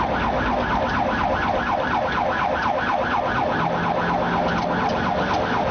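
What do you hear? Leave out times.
Police car siren sounding continuously in a fast, rapidly repeating warble, heard from inside the pursuing squad car with engine and road noise beneath it.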